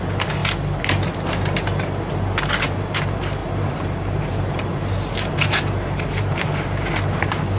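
Thin printed tissue paper, glued down with gel medium, being handled and pressed by hand: faint crinkling with scattered small clicks, over a low steady hum.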